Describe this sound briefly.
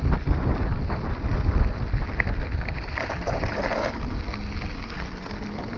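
Iron Horse Unity 3.2 mountain bike rolling along a gravel trail: tyres crunching over loose gravel and the bike rattling, under steady wind buffeting the microphone.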